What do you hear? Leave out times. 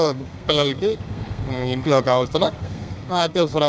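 Speech only: a man talking continuously in Telugu.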